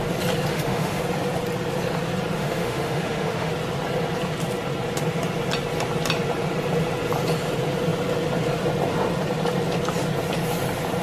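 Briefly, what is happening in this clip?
A ladle stirring a thick stew in a large stainless steel pot, with occasional clinks against the pot.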